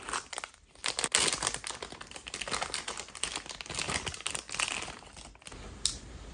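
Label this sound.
plastic bag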